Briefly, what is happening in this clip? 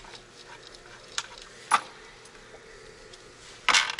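Light metallic clinks and rattles in a few short spells, from bolts and wiring harness connectors handled while an engine ECM is fitted, over a faint steady hum.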